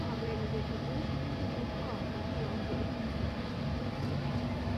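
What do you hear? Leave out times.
Europa-Park monorail train running along its elevated track: a steady drive hum over rolling noise.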